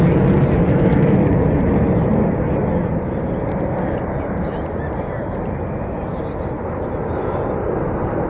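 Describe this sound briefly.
Jet aircraft flying past.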